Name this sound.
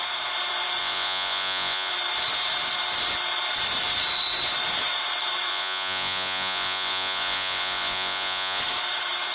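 bandsaw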